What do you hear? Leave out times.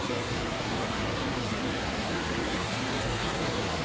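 Rain-swollen stream rushing over rocky rapids: a steady, loud rush of water.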